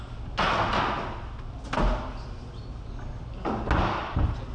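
Wooden tobacco storage crates being handled: a scrape of wood about half a second in, then sharp wood-on-wood knocks about two seconds in and twice near the end, the loudest about four seconds in.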